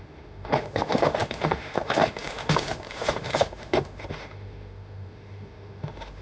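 Quick irregular rustling and crinkling with light knocks as items are handled and packed into a cardboard box. About a dozen short sounds come over roughly three seconds, then they stop.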